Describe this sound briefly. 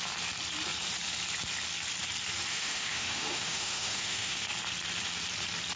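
Pieces of jackfruit frying in hot oil in a kadhai, making a steady sizzle, with occasional light scrapes and taps of a metal spatula stirring them.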